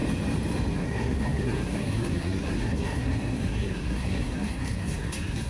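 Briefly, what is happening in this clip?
Freight cars (covered hoppers, boxcars and tank cars) rolling past close by: a loud, steady noise of steel wheels on rail.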